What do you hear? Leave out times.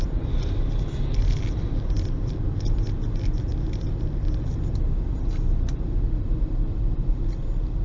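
Steady low rumble of a car's road and engine noise heard from inside the cabin while driving at highway speed, with occasional faint clicks.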